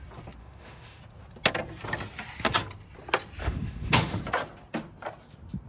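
Irregular knocks and clatters from junk being shifted around in a metal dumpster, starting about one and a half seconds in and easing off near the end.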